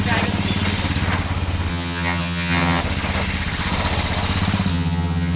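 Royal Enfield single-cylinder motorcycle engine running steadily under way at low road speed, with a rapid, even low pulse.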